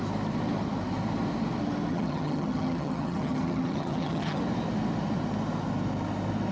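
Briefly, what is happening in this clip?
JCB backhoe loader's diesel engine running steadily.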